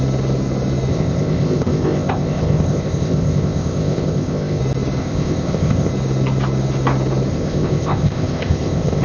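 Steady, loud mechanical drone like an engine running, with a low hum and a few faint high tones held unchanged throughout.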